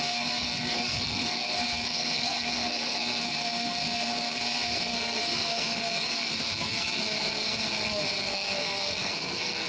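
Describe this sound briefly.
Two small yellow plastic DC gear motors spinning their wheels under PWM speed control.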